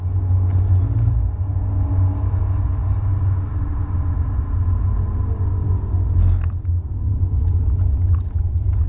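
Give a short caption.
A car driving along a highway: a steady, loud low rumble of engine and tyres on the road, with a few brief clicks now and then.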